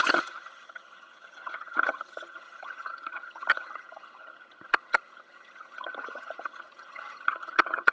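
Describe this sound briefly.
Sea water sloshing, gurgling and splashing at the surface beside a boat, broken by many short sharp knocks and clicks at irregular moments.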